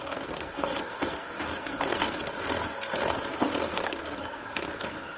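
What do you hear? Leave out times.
Electric hand mixer running, its two wire beaters whisking sugar, melted butter and egg in a glass bowl, with irregular clicking throughout.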